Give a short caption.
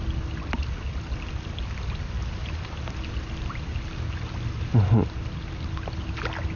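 Heavy rain falling on a creek's water surface, a steady hiss.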